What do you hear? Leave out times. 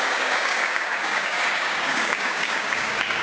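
A group of people clapping their hands, a steady round of applause.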